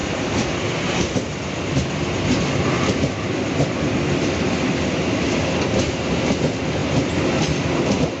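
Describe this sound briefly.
A train, the KA Parsel Selatan parcel train, rolling past close alongside: a steady rush of wheels on rail with many sharp clacks over the rail joints.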